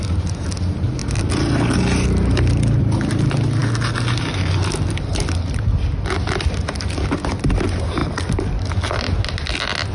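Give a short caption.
A taped cardboard parcel being cut and torn open by hand: packing tape ripping, cardboard scraping and plastic crinkling, with many scattered sharp clicks and taps.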